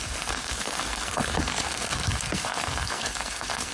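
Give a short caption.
Rain falling through the forest canopy and onto leaves, a steady patter with many irregular close drop strikes.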